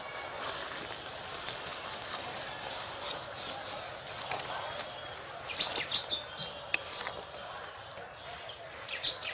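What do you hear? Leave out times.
Squash curry simmering and sizzling in a black iron wok over a wood fire.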